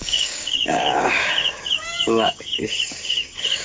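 High chirps from a small animal come in quick clusters of two to four, repeating steadily several times a second, over a steady thin high whine, while a man talks.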